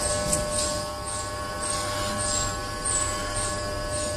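FYC RF-666 electric hair clipper running with a faint, steady buzz. A faint high chirp repeats about twice a second behind it.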